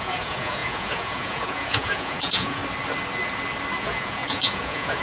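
Sharp clicks at a computer: a single click about two seconds in, a quick pair of clicks at about two and a half seconds and another pair at about four and a half seconds, then a brief tone and more clicks near the end, over faint room hiss.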